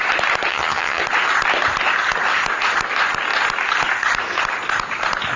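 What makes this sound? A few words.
audience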